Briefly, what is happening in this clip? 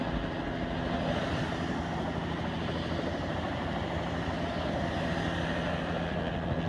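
Helicopter running steadily on the ground, its engine and rotor loud and even throughout.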